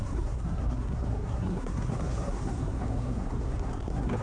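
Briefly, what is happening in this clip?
Wind buffeting the microphone over the steady running of a motorboat's engine and the rush of its wake at speed.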